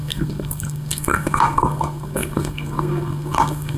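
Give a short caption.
Close-miked chewing and biting of chocolate candy bars and cake.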